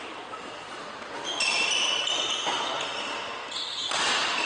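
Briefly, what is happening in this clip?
Badminton rackets striking a shuttlecock during a rally.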